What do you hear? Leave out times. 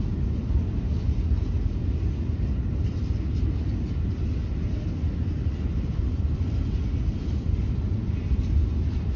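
Container freight train rolling past, a steady low rumble of its wagons' wheels on the rails.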